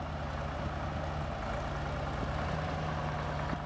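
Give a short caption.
Case 970 tractor's 6.6-litre six-cylinder diesel engine idling steadily.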